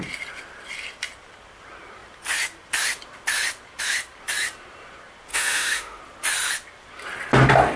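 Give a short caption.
Aerosol can of DuPont Teflon dry chain lubricant sprayed in about eight short hissing bursts onto an airgun magazine's pellet belt, coating it against jams.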